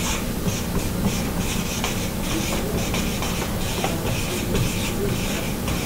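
Marker pen writing on a paper flip-chart pad: a quick run of short, faint, scratchy strokes as letters are drawn.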